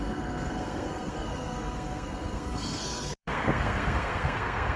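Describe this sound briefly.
A DB class 102 electric locomotive and double-deck regional train moving along a station platform, with a steady high whine of several tones over the rumble of the wheels.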